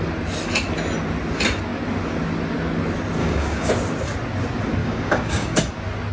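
A knife cutting a lime on a wooden cutting board: a few faint knocks and clicks, the clearest about four seconds in, over a steady low hum.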